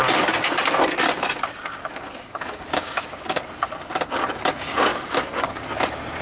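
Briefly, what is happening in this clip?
Camper van bouncing slowly over a rocky dirt road, heard from inside the cab: its body and loose contents rattle and knock without a break.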